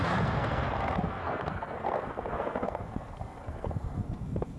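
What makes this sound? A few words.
explosion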